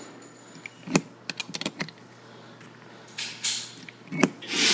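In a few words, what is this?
gunshot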